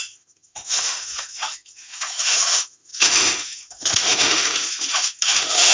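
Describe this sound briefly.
Spades scraping and scooping through a heap of stone chips, sand and cement, stones rattling and clinking against the metal blades in about six separate strokes: concrete being mixed by hand.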